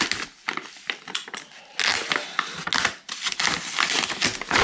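Plastic packaging bag crinkling and rustling irregularly as it is handled and pulled open, with the loudest crackle just before the end.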